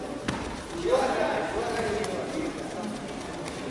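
Voices shouting in a large hall, with a single sharp smack about half a second in and a fainter click a little past two seconds.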